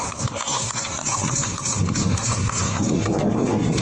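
Horse's shod hooves clip-clopping on an asphalt road in a steady rhythm. A low rumble swells beneath them about two seconds in.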